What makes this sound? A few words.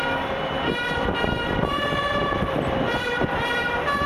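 horns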